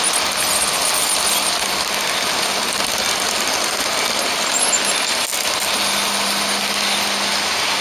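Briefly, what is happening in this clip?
HO-scale Märklin model train running along the track.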